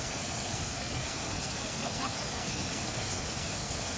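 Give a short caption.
Steady, loud rushing hiss of a high-pressure water jet blasting out of a pipe outlet into a wide spray.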